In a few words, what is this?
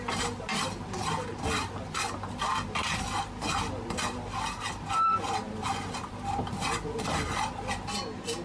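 stirring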